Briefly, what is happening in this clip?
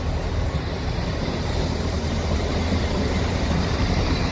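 Class 158 diesel multiple unit pulling into the platform and stopping, its underfloor diesel engines running with a steady low hum that grows louder as it comes alongside.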